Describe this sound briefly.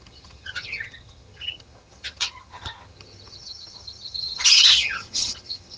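Budgerigars chirping in a flock.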